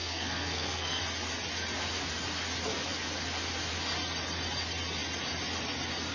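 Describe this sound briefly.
Vertical band saw resawing a squared timber beam.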